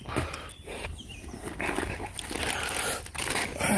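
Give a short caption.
Plastic food packaging being handled: crinkling of crisp packets and a clear plastic salad tub.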